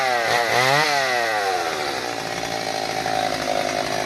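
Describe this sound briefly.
Two-stroke chainsaw running at a steady pitch.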